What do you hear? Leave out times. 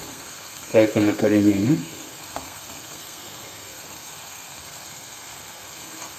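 Spicy masala gravy simmering in a nonstick pan, a steady soft sizzle, with a few faint taps of a spatula and fish being set in the pan.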